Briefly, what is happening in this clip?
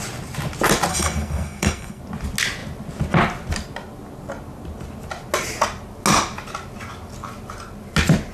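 Box cutter slitting the shrink wrap on a sealed Brooklyn Collection card box.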